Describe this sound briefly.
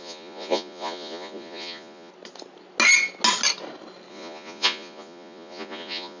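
Cutlery clinking and scraping against a plate in several short bursts, with chewing between them and a faint steady hum underneath.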